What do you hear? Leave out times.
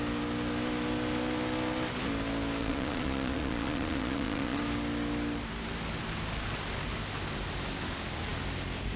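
Ducati engine of a classic racing sidecar outfit under hard acceleration, heard onboard over heavy wind rush.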